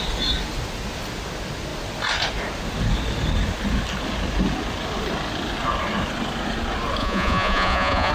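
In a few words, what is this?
traffic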